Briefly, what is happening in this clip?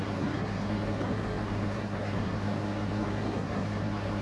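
de Havilland Chipmunk's piston engine and propeller running steadily in flight, with wind rush, heard from the cockpit.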